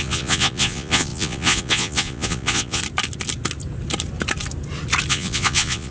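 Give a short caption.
Hands digging and scooping wet mud out of a hole in the ground, with rapid wet crackling, clicking and scraping.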